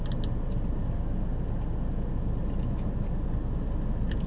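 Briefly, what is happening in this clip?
Vehicle engine idling with a steady low rumble.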